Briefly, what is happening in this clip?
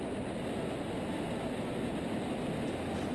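Aeroprakt A22 Foxbat light aircraft in cruising flight: the drone of its engine and propeller mixed with wind rushing over the wing-mounted camera, steady and unchanging.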